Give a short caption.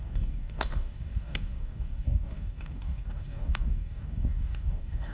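Sharp clicks of golf clubs striking balls on a driving range, about seven scattered strikes over a steady low rumble of wind on the microphone.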